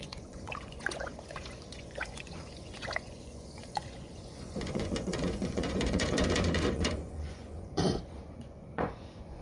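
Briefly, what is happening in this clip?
Pot of water with lemon slices bubbling as a spatula stirs it.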